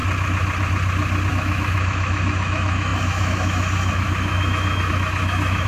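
JCB backhoe loader's diesel engine idling steadily, a low even hum.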